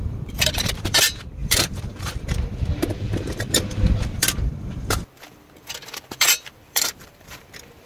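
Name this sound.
propane burner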